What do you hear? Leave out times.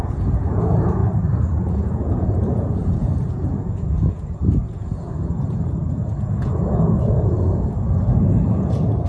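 Steady low outdoor rumble with no clear pitch.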